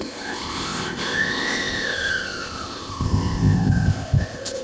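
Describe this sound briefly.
Large scale RC helicopter running on the ground with its main rotor turning slowly.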